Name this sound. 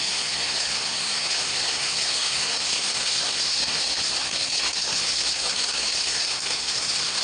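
hail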